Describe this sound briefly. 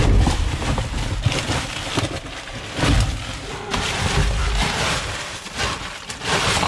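Plastic bags and wrappers rustling and crinkling as trash is pushed and pulled about, in a dense irregular crackle, with a few dull thumps.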